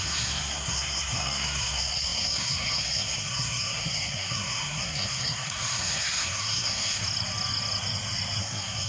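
Night insects such as crickets chirping in a steady, fast-pulsing high trill, with a lower short note repeating about once a second. A few brief rustles of leaves or footsteps come through, one clearer around six seconds in.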